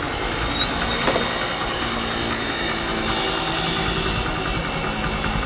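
Tractor diesel engine running steadily while the tractor is driven along, with a low rumble.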